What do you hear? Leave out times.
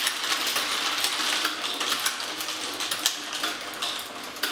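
Many small balls pattering down through a kinetic sculpture of acrylic, metal and wood, a dense rain of tiny clicks and clatters.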